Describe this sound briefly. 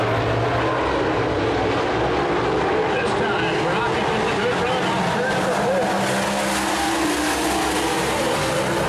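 Dirt-track Super Late Model race cars' V8 engines running hard around the oval, several engines overlapping, their pitch rising and falling as cars pass and come off the corners.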